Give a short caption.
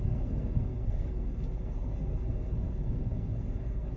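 Scania G410 truck's diesel engine running steadily under way, with low road rumble heard from inside the cab.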